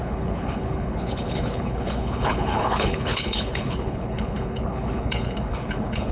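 Small metal hand tools, a steel square among them, clicking and clinking as they are picked up and set against a steel workbench, with a sharper clink about three seconds in, over a low steady hum.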